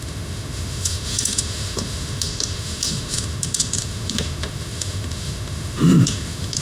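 Mahjong tiles clicking as players draw them from the wall and discard them onto the table: a scattered run of sharp clicks, thickest from about a half to four and a half seconds in.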